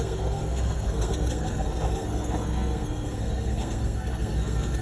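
Heavy diesel truck engines of a concrete pump truck and ready-mix truck running steadily while concrete is being pumped.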